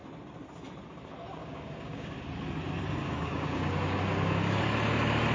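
Swaraj 855 tractor's three-cylinder diesel engine running under load as it pulls a trolley heaped with gravel, growing steadily louder from about a second in.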